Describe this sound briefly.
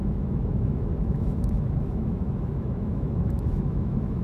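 Steady low rumble of a car's engine and tyres on the road, heard from inside the moving car's cabin. A few brief knocks sound over it.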